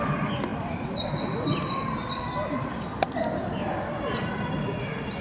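Birds chirping in the background, with one sharp click a little after three seconds in.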